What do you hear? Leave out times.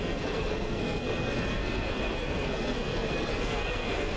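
Container flatcars of a freight train rolling past close by: a steady rumble of steel wheels on the rails.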